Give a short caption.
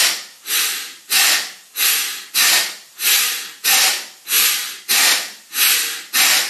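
A man breathing rapidly and forcefully through the nose in a dynamic-breathing exercise.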